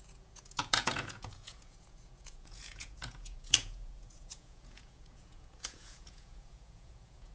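Paper and sticker handling: light rustling and small taps as cut-out stickers are peeled and pressed onto a journal page, with a louder rustle about a second in and a sharp click a little under four seconds in.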